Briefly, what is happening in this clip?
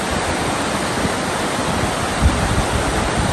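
A fast, shallow river rushing over rocks in whitewater riffles, a steady, even rush of water.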